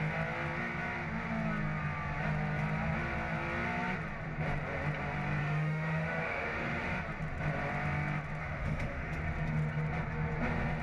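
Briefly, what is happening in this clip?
Air-cooled flat-six engine of a Porsche 911 SC Group 4 rally car heard from inside the cabin, revving up and dropping back again and again through gear changes as it is driven hard along a stage.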